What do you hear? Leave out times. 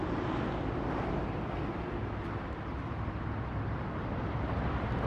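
Steady outdoor background noise: an even low rumble and hiss with a faint steady hum, and no distinct bird calls.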